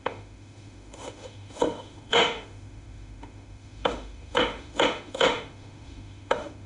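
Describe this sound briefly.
Kitchen knife slicing shallots on a wooden cutting board.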